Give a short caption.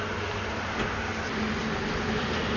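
Cars and traffic with engines running: a steady noise with a low engine hum.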